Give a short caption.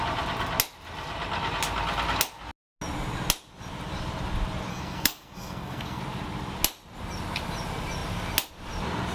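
Hammer blows on red-hot leaf-spring steel on an anvil, over a steady hum.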